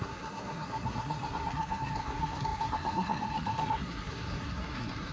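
Pedestrian crossing signal giving rapid, evenly spaced beeps at one pitch, stopping about three and a half seconds in, over a steady low rumble of city traffic.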